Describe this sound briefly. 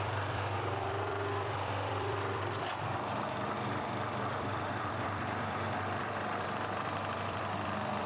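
Bench buffing machine's electric motor running steadily with a low hum, its cloth buffing wheel spinning as a black painted panel is polished from a matte finish to a gloss.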